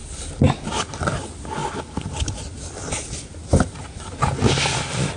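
Close handling noises from a cardboard model-train box being opened: a sharp knock about half a second in and another about three and a half seconds in, with light clicks and rustling between.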